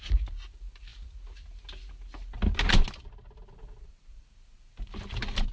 Refridgerator or Car door
Me opening a refrigerator door